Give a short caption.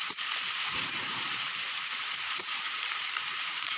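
Heavy rain hissing steadily, with scattered sharp knocks from oil palm fruit bunches being handled and thrown during hand loading of a truck.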